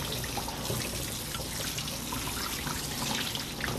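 Kitchen faucet spray running steadily onto blackberries in a stainless steel mesh colander: an even rush of water.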